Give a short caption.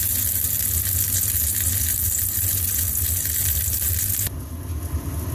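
Fish head sizzling as it roasts in an oven, a loud hiss over a low hum.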